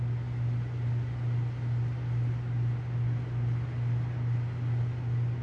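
Steady low hum with an even hiss, the room's background noise, unchanging throughout.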